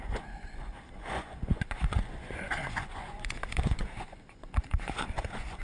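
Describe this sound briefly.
Handling noise on a handheld action camera.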